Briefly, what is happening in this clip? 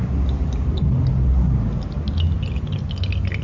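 Witch hazel being poured through a small plastic funnel into a bottle that already holds a layer of oils.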